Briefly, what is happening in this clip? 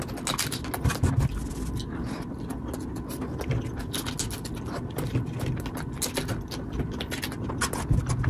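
Sped-up eating sounds: a hand scraping and gathering cooked instant noodles across a wooden plate, with quick irregular clicks and smacks of chewing.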